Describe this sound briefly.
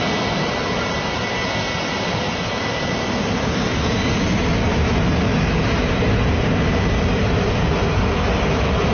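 Jet aircraft engines running.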